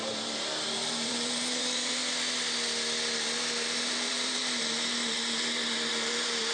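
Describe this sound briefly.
Turbocharged Pro Stock diesel pickup engine, in a first-generation Dodge, run hard at full throttle while pulling the weight-transfer sled.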